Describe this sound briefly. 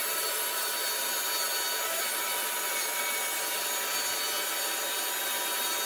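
Horizontal band sawmill cutting lengthwise through a log: a steady sawing noise of the band blade in the wood.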